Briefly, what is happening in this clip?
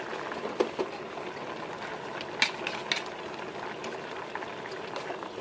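Water boiling in a stainless steel pot with greens blanching in it, a steady bubbling, with scattered sharp clicks of a metal spoon against the pot as the greens are stirred.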